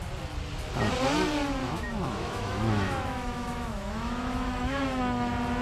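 DJI Air 2S quadcopter's propellers whining as it descends for landing. The pitches of its motors slide up and down and cross as they adjust, then settle into a steady hum about three and a half seconds in as it hovers just above the ground.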